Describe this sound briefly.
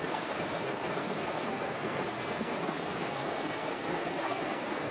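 Mountain stream rushing over rocks in small cascades, a steady, unbroken splashing of water.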